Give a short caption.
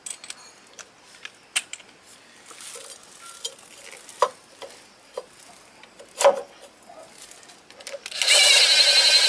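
Cordless power driver with a socket running in several short bursts, turning the bolts of a scooter's front brake caliper. Between the bursts there are light clicks and handling noises.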